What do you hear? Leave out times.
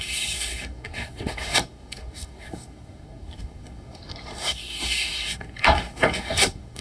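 Paper pages of a small sketchbook being turned by hand.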